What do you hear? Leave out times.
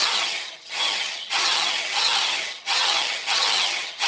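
Corded electric drill boring into a wooden board.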